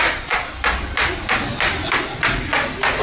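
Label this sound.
knocking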